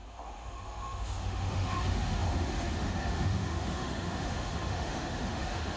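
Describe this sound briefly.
Freight train of ballast hopper wagons passing through a station at speed.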